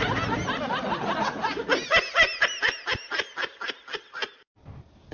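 Laughter: a quick run of ha-ha bursts, about five a second, that stops suddenly near the end.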